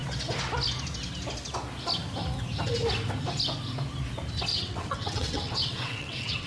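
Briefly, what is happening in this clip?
Domestic chickens clucking in a farmyard.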